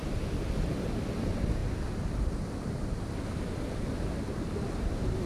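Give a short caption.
Small waves washing up and draining back over a sandy beach, mixed with wind buffeting the microphone: a steady, deep rushing noise.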